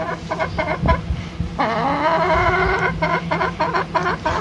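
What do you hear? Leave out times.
Aseel chickens clucking.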